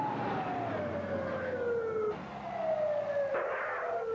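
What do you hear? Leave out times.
Ambulance siren wailing: one slow rise and a long fall in pitch.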